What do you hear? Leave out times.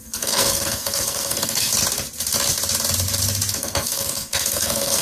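MIG welding of 16-gauge aluminum sheet with a spool gun: the arc makes a crackling hiss in short runs, stopping and restarting many times.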